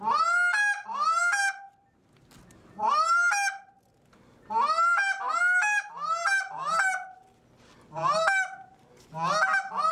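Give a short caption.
Hand-held goose call blown in imitation of Canada goose honks. It starts with separate loud honks, each breaking sharply upward in pitch, often in pairs with pauses between.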